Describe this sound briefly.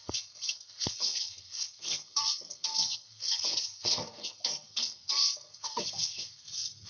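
Kitchen dishes and utensils clattering as they are handled: a steady run of sharp clinks and knocks of bowls, pans and cutlery.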